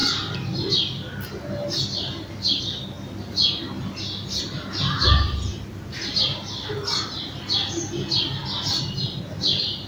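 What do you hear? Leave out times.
A small bird chirping over and over, faint.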